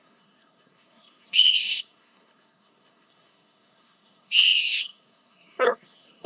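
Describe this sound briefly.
A dog barking.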